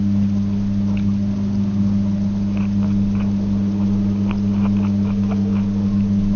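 A steady low hum from a running machine or appliance, even in pitch and level throughout, with faint scattered clicks of cutlery on a plate.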